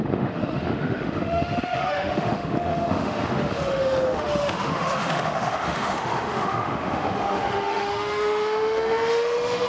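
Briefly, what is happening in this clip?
Engine of a Red Bull Formula One showcar heard from trackside, its note repeatedly climbing and falling in pitch as the car speeds up and slows through the corners.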